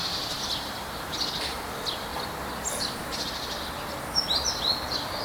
вулиця Трудова, Костянтинівка, Донецька область, Украина - Звуки воробьев
Щебет воробьев
Звук: Zoom H2n